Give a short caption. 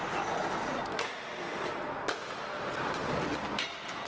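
Aggressive inline skates rolling on concrete and grinding along a metal rail, with four sharp clacks of the skates striking the rail and landing.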